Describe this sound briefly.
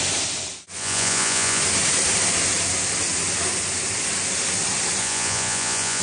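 Misol-Ha waterfall's falling water, a steady rushing hiss, heard from just behind the curtain of water.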